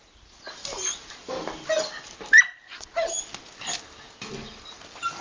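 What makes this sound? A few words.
dog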